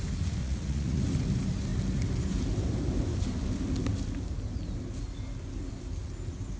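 Rustling and faint pattering of a dense swarm of Formica wood ants crawling over dry leaf litter and pine needles on their nest, under a steady low rumble.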